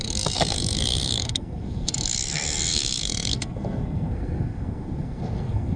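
Fishing reel paying out line, its ratchet buzzing in two runs of a second or two each with a short break between: a shark is taking line off the reel.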